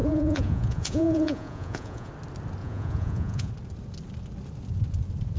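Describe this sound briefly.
Owl hooting.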